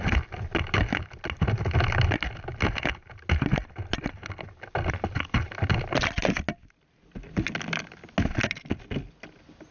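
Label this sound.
chicken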